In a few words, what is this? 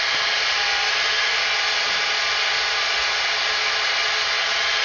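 water pump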